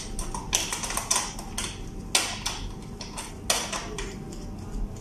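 Irregular light clicks and taps of gloved hands handling the plastic lamp compartment door and panel of a Pentax EPK-i7010 video processor, about eight in all, over a faint steady hum.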